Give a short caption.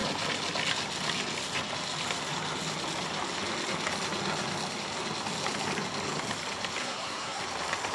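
OO gauge model trains running on the layout track: a steady rushing of the locomotive's electric motor and the wheels on the rails.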